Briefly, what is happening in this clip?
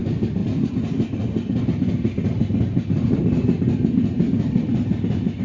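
Passenger train running along the track, heard from aboard: a steady rumble and clatter of the wheels on the rails.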